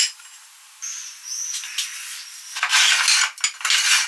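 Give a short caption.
Hand-cranked metal meat grinder grinding silicone pop-it toy and being handled, with metal clinks and scrapes from its parts.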